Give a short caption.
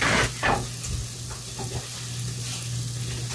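Chopped garlic sizzling in oil in a stainless steel pot.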